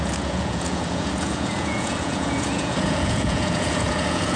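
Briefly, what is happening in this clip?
Small snow-sweeping vehicle with a rotary brush running, its engine a steady low hum.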